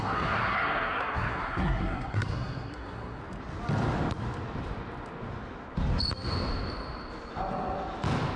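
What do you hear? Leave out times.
Volleyballs being struck and bouncing on a gym floor, a series of sharp smacks and thuds echoing in a large hall, with short high squeaks of sneakers on the floor now and then.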